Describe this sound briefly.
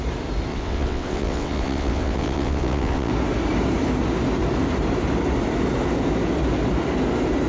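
Bombardier R62A subway train pulling out of the station, its wheels and running gear rumbling and clattering on the rails.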